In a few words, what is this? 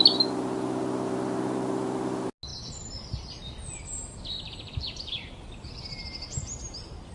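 robin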